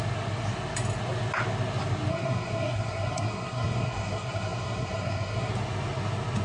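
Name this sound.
pot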